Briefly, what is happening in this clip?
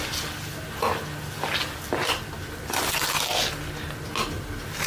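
A spoon stirring and beating cake batter in a plastic mixing bowl, clicking and scraping against the bowl in quick, regular strokes.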